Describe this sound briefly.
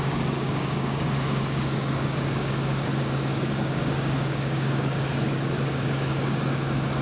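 Helicopter in steady flight: its engine and rotor make an unbroken low drone over an even rushing noise.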